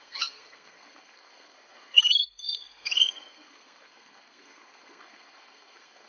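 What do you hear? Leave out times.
Rainbow lorikeet calling.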